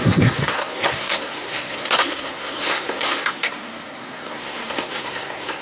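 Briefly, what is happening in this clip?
Plastic bubble-wrap packaging rustling and crinkling as it is handled, pulled off and cut open, with many short sharp crackles.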